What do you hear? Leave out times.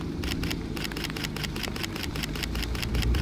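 Ford Mustang GT's V8 engine idling steadily.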